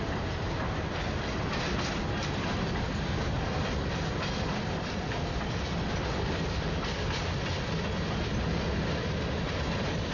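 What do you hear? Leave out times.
Freight train cars rolling past at steady speed: a continuous rumble of wheels on rail, with repeated clickety-clack as the trucks pass over the rail joints.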